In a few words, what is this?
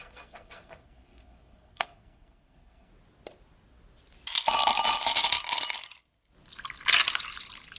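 ice in glass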